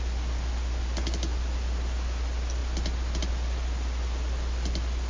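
A few faint computer mouse clicks, some in quick pairs like double-clicks, over a steady low electrical hum.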